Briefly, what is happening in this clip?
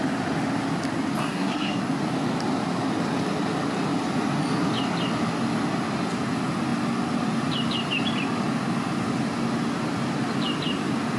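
Steady hum of distant traffic.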